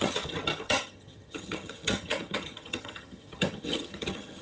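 Chronograph kit parts being handled and set down: irregular clicks and light clatter, with the sharpest knock about a second in.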